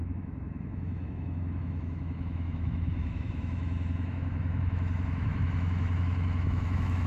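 Ford dually pickup's 7.3 Powerstroke turbo-diesel V8 running as the truck pushes snow with its plow, growing steadily louder as it approaches.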